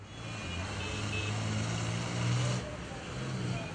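Congested road traffic: many vehicle engines running under a steady hum and street noise, growing louder to a peak about two and a half seconds in, then easing off.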